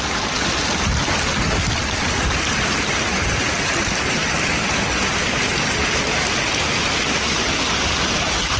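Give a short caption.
Steady hiss of falling water, starting after a brief dead silence at a cut.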